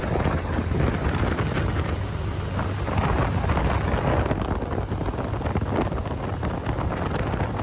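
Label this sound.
outboard motor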